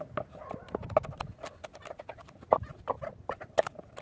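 Chef's knife slicing a raw carrot on a bamboo cutting board: a sharp knock each time the blade goes through and hits the board, at an uneven pace of a few a second.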